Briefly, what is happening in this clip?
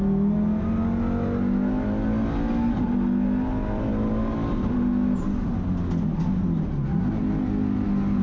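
Volvo race car's turbocharged five-cylinder T5 engine, heard from inside the cabin, pulling hard.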